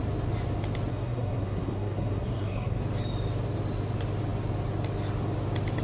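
Computer mouse clicking a few times over a steady low hum, with a few short faint high chirps in the middle.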